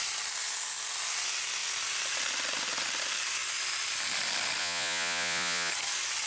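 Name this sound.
chainsaw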